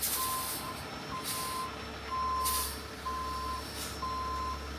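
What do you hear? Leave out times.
75-ton heavy rotator tow truck backing up during a multi-point turn.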